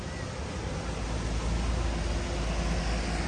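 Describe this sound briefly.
City street traffic: a motor vehicle passes close by.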